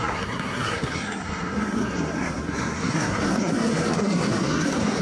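1/10-scale electric RC monster truck driving on loose gravel: a steady gritty noise of tyres churning and throwing gravel, which grows louder past the middle as the truck slides through a dusty turn.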